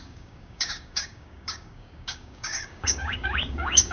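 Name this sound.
small animal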